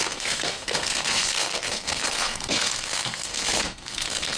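Clear plastic packaging crinkling and rustling in a run of quick crackles as booklets are pulled out of it and handled, with a brief lull just before the end.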